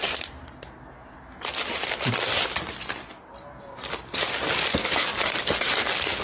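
Shredded crinkle-paper filling and a cardboard box rustling and crackling as a pet rummages inside, in several bursts with the longest near the end.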